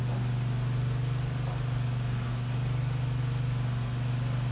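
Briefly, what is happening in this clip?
A steady low machine hum, with a few light metallic clinks from steel hydraulic hard lines being handled.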